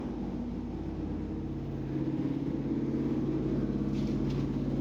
Sound effects > Other mechanisms, engines, machines
20250511 1622 waching machine noise phone microphone
waching machine noise